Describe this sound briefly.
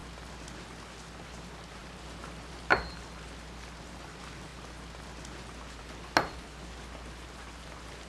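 Steady rain falling.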